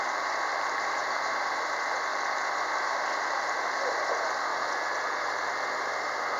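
Steady hum and hiss of aquarium pumps and water circulation, unchanging throughout.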